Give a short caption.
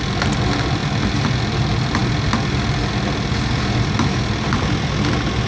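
Toaster oven heating with its timer running: a steady low hum, with scattered sharp ticks at irregular intervals.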